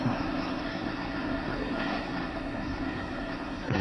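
Steady background noise of the arena crowd, then, just before the end, a single sharp click of a celluloid table tennis ball being struck as the next rally starts.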